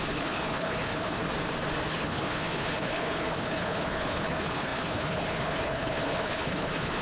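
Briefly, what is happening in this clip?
Jet engines of a Japan Airlines Boeing 777-200ER running steadily as the airliner rolls out along the runway just after touchdown, a constant wash of jet noise with a thin steady whine through it.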